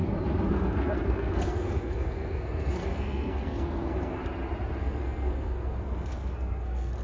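A motor vehicle's engine droning steadily with a deep rumble, slowly fading away.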